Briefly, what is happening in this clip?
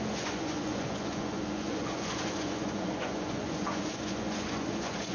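Rotary-type garbage truck's packer turning in the rear hopper, drawing in and crushing plastic bags of rubbish, over a steady hum from the truck's engine and hydraulics. Scattered crackles of the bags being crushed run through it.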